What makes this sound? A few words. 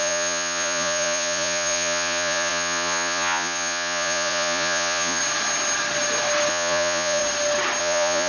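vacuum cleaner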